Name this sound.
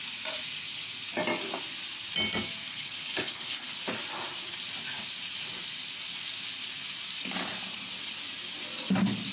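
frying meat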